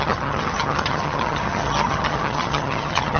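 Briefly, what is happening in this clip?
Horse's hooves clip-clopping on the road as a horse-drawn carriage passes, with sharp, irregular hoof strikes over a steady low hum of city traffic.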